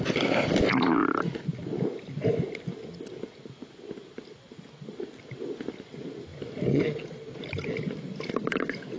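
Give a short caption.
Choppy seawater splashing over a camera at the surface.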